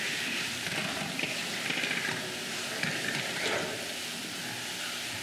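Steady hiss of background noise with faint, indistinct sounds now and then.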